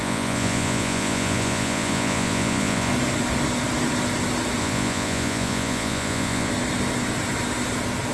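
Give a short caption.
Seydelmann K120 bowl cutter running, its electric drive motor and knife shaft making a steady machine hum and whine.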